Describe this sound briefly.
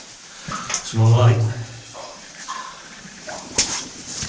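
Irregular knocks and scrapes of cavers' boots and gear moving over rock in a mine passage, with a few brief voices.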